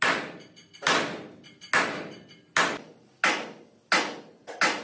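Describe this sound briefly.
Sledgehammer blows on a hand-held chisel, cutting a thick steel sheet along a marked line: sharp metallic clangs with a short ring.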